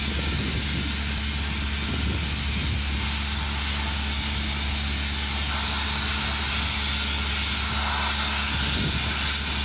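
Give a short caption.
Machinery of a sludge-cleaning robot running steadily: a constant low hum under loud hiss.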